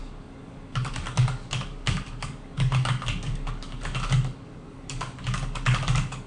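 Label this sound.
computer keyboard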